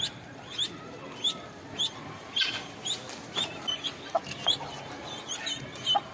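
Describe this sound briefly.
Chickens clucking softly.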